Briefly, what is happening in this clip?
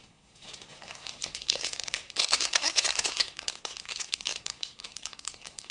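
Plastic wrapper of a mini Snickers bar crinkling as it is handled and opened.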